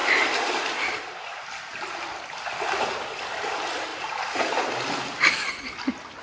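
Running, splashing water: a steady rushing wash that fades over the last couple of seconds.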